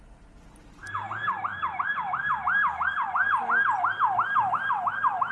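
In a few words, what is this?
siren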